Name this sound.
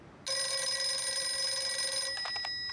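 telephone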